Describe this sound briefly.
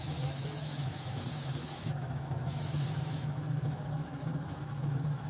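Gravity-feed air spray gun hissing as it sprays silver paint, in spurts.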